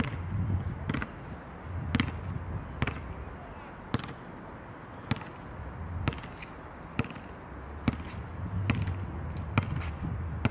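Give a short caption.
Basketball bouncing on an outdoor asphalt court as it is dribbled.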